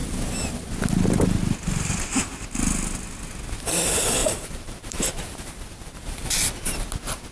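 Sleeping tabby cat snoring, with a low breath sound every second or two. The loudest, a noisy rasping breath, comes about three and a half seconds in.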